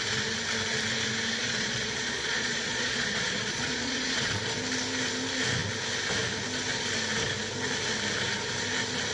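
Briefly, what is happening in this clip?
Scattered knocks and clinks of jars and ingredients being handled.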